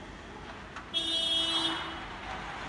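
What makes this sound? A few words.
car horn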